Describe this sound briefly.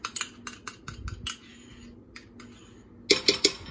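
Metal pots and kitchen utensils clinking and knocking in scattered clusters of sharp strikes, as cheese sauce is scraped from a saucepan into a pot of cooked pasta and utensils are handled.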